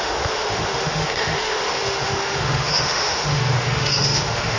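A low insect buzz that swells twice in the second half, with a few short runs of quick high chirps about three and four seconds in.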